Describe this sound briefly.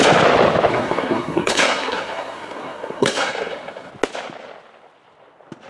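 A 16-shot, 200-gram consumer firework cake firing shot after shot.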